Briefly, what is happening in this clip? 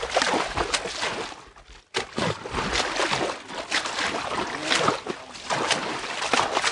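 Muddy canal water splashing and sloshing as people wade through it and beat the surface with poles to drive fish toward a net. It goes in irregular bursts.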